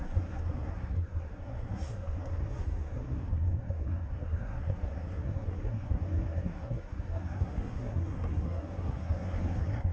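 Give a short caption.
A mountain bike rolling along, with a steady low wind rumble on the microphone over the tyre noise. There are a few sharp clicks from the bike.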